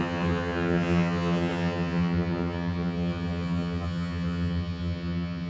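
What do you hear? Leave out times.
Road traffic: a heavy vehicle's engine rumbles by.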